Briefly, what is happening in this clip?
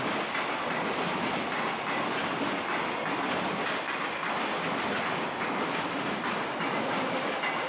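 Container freight train wagons rolling past at close range, wheels clattering steadily over the rail joints.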